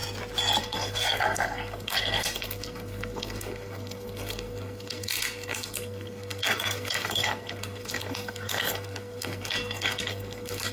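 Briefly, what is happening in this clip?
Langoustine shells cracking and clicking as they are pulled apart and peeled by hand, in many short sharp bursts with eating noises between them, over a faint steady hum.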